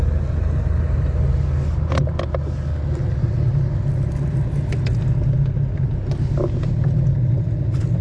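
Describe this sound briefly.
Small boat's engine running steadily under way, a constant low drone. Short clicks and clatter of fishing lures and a plastic tackle box being handled come through on top of it.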